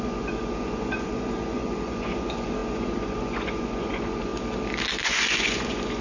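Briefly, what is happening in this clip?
Metal spoon scraping and clinking against a ceramic plate while scooping up corned beef hash.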